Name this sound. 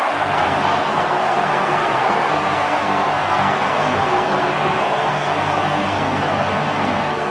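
crowd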